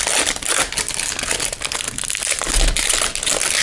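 A trading card pack wrapper being torn open and crinkled by hand: irregular crackling and rustling, loudest about three quarters of the way through.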